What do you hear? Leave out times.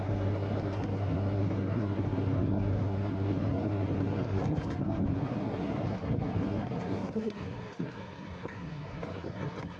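Automatic soap packing machine running.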